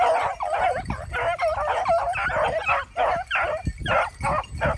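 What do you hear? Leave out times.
A pack of hunting scent hounds giving tongue on a rabbit's trail, many voices yelping and baying over one another in a continuous chorus.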